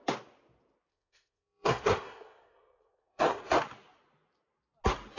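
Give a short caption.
Pistol shots.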